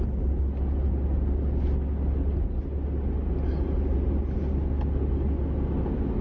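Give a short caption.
Steady low rumble of road and engine noise inside the cabin of a moving car.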